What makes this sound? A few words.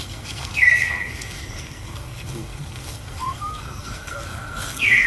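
animal call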